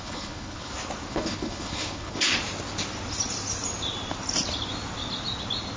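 Two short, sharp clacks of a golf ball and club being handled on a driving-range mat while a ball is teed up, a light one and then a louder one nearly two and a half seconds in.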